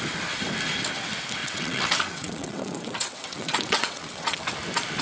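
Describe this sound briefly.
Two coupled steam locomotives, a Midland Railway Class 4F 0-6-0 and an LNWR 0-6-2T coal tank, working at low speed with a steady steam hiss and exhaust.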